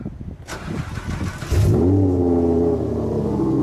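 Audi R8 engine started from cold: it fires about two seconds in with a short rising rev flare, then settles into a high cold idle whose pitch slowly drops and steadies.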